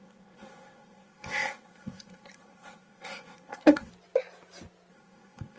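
Scattered soft mouth and breath noises and hand sounds from a person signing, with one sharper click about three and a half seconds in, over a steady low electrical hum.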